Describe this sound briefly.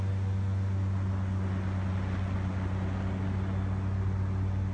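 Airboat's engine and propeller running steadily while the boat is under way: a loud, low drone that holds one pitch.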